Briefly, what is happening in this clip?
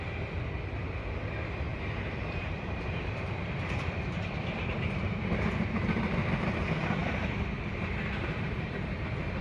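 Double-stack intermodal freight cars rolling past: a steady, continuous rumble with wheels clacking over the rail joints.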